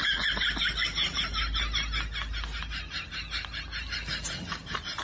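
Rapid, high-pitched giggling, strongest at the start and fading away.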